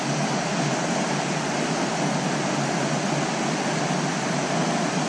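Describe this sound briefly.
Steady rush of flowing creek water.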